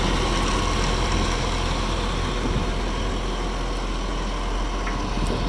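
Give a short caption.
Caterpillar 963C tracked loader's diesel engine idling steadily.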